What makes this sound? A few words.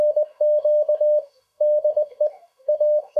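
Morse code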